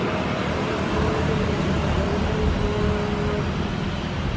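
Jet engines of a Boeing 737 running steadily as the aircraft rolls slowly along the runway: a steady rumble and hiss with a faint whine in it.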